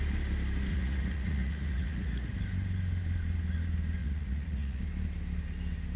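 A 1958 MGA Twin Cam roadster's twin-overhead-cam four-cylinder engine running as the car slows for a junction, its note dropping about one and a half seconds in, with road and wind noise of the open car.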